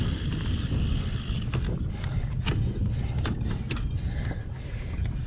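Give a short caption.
Wind buffeting a GoPro action camera's microphone over the low rumble of a cyclocross bike riding over rough ground.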